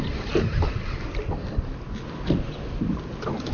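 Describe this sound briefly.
Wind buffeting the microphone, with a steady low rumble and choppy water lapping against the side of a small boat in scattered soft slaps.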